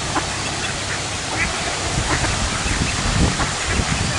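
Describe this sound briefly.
Mallard hen and ducklings calling faintly while feeding.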